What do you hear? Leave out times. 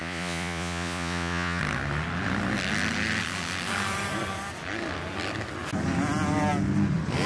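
Dirt bike engines being ridden hard around a motocross track, several bikes at once, their pitch climbing and dropping over and over with throttle and gear changes.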